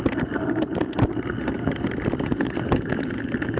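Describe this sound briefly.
Mountain bike riding down a rough dirt trail: continuous rumble and rattle of tyres and bike, with frequent sharp knocks from bumps and roots, and wind on the microphone.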